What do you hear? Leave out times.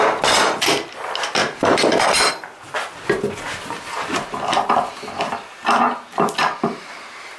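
Hand work on a workbench: irregular metallic clinks, clicks and scrapes as screws are driven by hand screwdriver into a clamped timber block and the bar clamps are handled.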